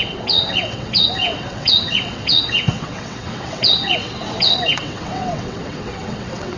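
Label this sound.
bird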